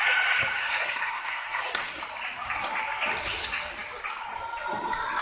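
Badminton rally in a large hall: rackets striking the shuttlecock in sharp, separate hits about a second apart, over the voices of spectators.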